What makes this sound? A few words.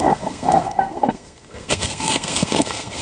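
cast iron lid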